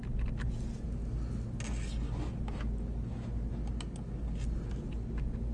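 Low steady hum of background room noise, with faint scattered clicks and light rustling from small handling noises near the microphone.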